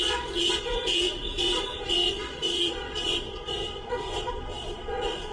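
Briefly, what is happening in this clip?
Many car horns sounding together in a protest honk-in as a line of cars drives past.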